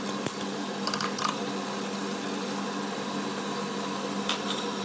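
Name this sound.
pan stirrer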